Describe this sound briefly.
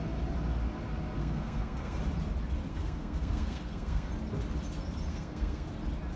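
Interior ride noise of a Scania K280UB bus under way.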